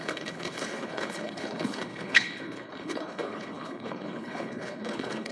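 Shark upright vacuum cleaner being rolled along the floor, its wheels and loose parts rattling and clicking unevenly, with one short, sharp squeak about two and a half seconds in.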